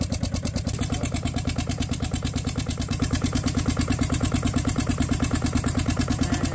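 Turbocharged, air-cooled Kohler diesel engine running steadily with an even, rapid chug. It has just been restarted after its crankcase was filled with water, and it is pushing water and sludge out of its exhaust.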